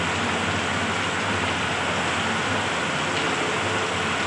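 Heavy rain pouring steadily onto a sheet-metal shelter roof and a flooded road, with a faint low hum underneath.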